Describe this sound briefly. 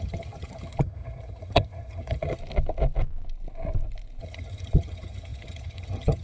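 Sound heard underwater on a reef: a muffled wash of moving water with scattered clicks and knocks.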